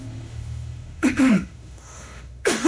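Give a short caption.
A man coughing in short fits.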